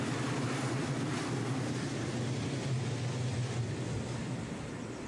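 Freight train of open-top goods wagons rolling away along the track, a steady rumble of wheels on rail with a wheel click about one and a half seconds in. The rumble dies away from about four and a half seconds in as the last wagons recede.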